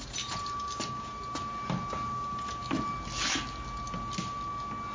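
A single organ pipe sounds a steady high tone on its own. This is a cipher: air keeps reaching the pipe through its valve, which the organist puts down to either dirt or something sticking. Scattered clicks and knocks come over it as someone moves through the organ's wooden interior.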